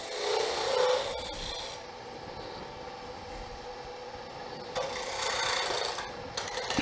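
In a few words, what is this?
wood lathe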